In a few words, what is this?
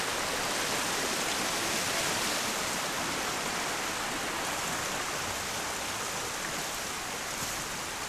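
flowing water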